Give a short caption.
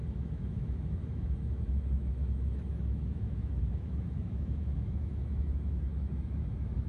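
Steady low rumble of an airliner's jet engines and rushing air, heard from inside the passenger cabin on final approach.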